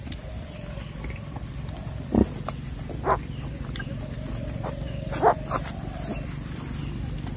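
Pigs at farrowing, a black sow and her newborn piglets, giving four short calls between about two and six seconds in, over a faint wavering high hum.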